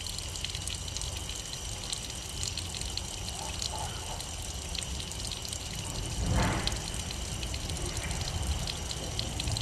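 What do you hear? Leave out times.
Water trickling and dripping over a wet stone wall, a steady faint wash.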